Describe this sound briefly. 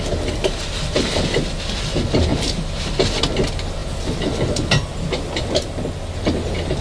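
Freshly greased outboard steering rod being worked in and out as the Yamaha F70 is swung from side to side: irregular metallic clicks and knocks over a steady low hum.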